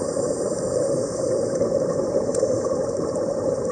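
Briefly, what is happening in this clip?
Underwater ambience heard with the microphone below the surface.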